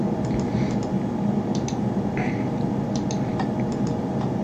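Computer mouse clicking at irregular intervals, over a faint steady hum.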